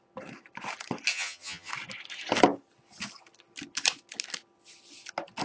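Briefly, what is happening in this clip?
Irregular crackling and tearing of plastic wrap and foil card packs as a Panini Prizm trading-card box is unwrapped and opened.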